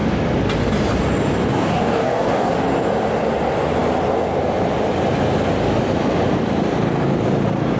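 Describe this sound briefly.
Busy city street traffic: a steady, dense noise of passing cars.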